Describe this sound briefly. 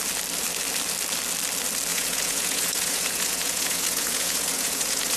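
Steady, even high hiss of a quiet snowy night.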